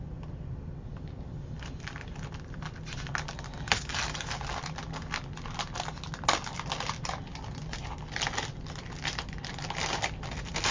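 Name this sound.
plastic wrapper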